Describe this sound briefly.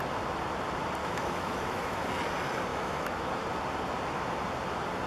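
Steady outdoor background noise, a constant even rush.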